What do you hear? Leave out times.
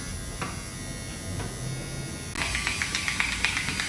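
A small electric motor buzzing steadily.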